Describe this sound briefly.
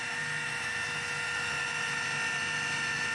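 Electric food processor motor running steadily with a constant whine, blending frozen strawberries and Greek yogurt into a smooth purée.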